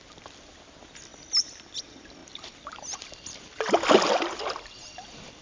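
A short splash of water about three and a half seconds in, lasting about a second, with faint bird chirps and small ticks before it.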